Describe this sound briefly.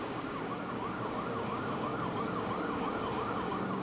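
Siren on a pickup with flashing blue emergency lights wailing and warbling as it escorts a stock car around the hall, with vehicles driving past. Four brief loud rushes of noise stand out, two with a falling pitch like a vehicle going by.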